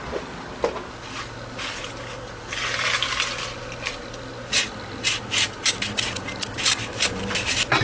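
Kitchen food-prep handling: dry onion skins and celery leaves rustling in a stainless steel bowl, with scattered small clicks. About seven and a half seconds in, a stainless steel pot lid clanks and rings briefly, the loudest sound.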